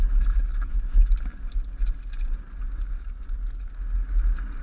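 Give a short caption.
Mountain bike ridden down a rocky gravel trail, heard through a helmet-mounted camera: a steady heavy rumble of wind and vibration on the microphone, with tyres on loose stone and the bike rattling, and scattered sharp clicks and knocks.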